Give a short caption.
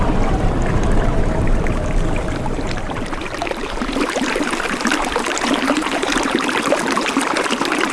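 Water running and trickling in a small mountain stream, a dense, even babble.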